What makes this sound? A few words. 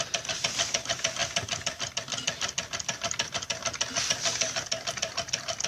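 Stirling engine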